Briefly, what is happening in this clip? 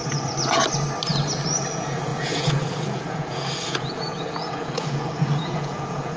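Forest ambience.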